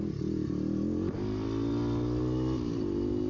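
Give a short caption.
Honda 300EX ATV's single-cylinder four-stroke engine, fitted with a White Bros aftermarket exhaust, running under load as the quad pushes through tall brush.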